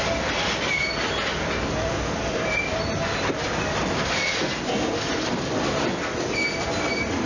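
Freight cars rolling past on steel rails: a steady rumble and clatter of wheels, with short high-pitched wheel squeals several times.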